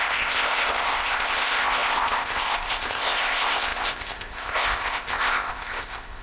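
Baking paper crinkling and rustling as it is folded by hand around a roast to wrap it. The crackle is dense at first and thins out near the end.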